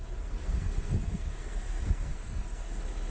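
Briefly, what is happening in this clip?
Mitsubishi 3000GT Spyder's V6 idling steadily while its power retractable hardtop cycles, with a faint steady motor whine over the engine's low hum.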